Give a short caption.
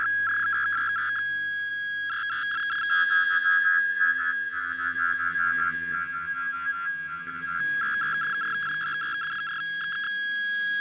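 HELL80 (Hellschreiber) digital-mode signal received over shortwave: a single tone keyed rapidly on and off into a stuttering buzz as it spells out text, over shortwave hiss, slowly swelling and fading.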